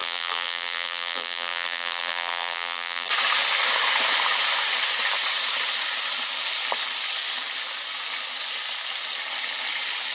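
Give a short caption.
Scattered clicks and knocks.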